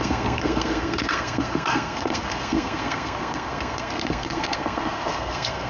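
Puppies scuffling with their mother: irregular clicks and taps of claws and a chewed bone, the loudest a few sharp knocks around one and a half seconds in.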